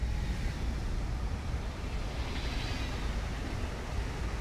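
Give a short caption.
PKP Intercity ED160 (Pesa Dart) electric multiple unit passing at speed.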